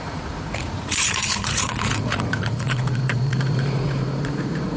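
A bunch of keys jangling close to the microphone: a quick cluster of metallic jingles starting about a second in and lasting about a second. A faint low hum rising slightly in pitch runs underneath.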